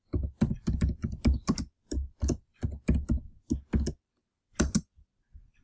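Typing on a computer keyboard: a run of quick keystrokes, about five a second, for roughly four seconds, then a pause and a couple more key presses near the end.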